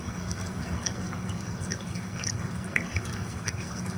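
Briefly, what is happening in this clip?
A cat licking and chewing wet chicken pâté from a glass plate: faint, irregular wet smacks and tongue clicks.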